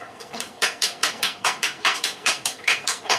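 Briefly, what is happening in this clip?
Hands patting a ball of corn masa into a tortilla.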